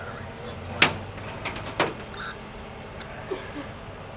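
Sharp knocks and clanks of work around a flatbed tow truck, the two loudest about a second and one and a half seconds in, over the steady low hum of an idling truck engine.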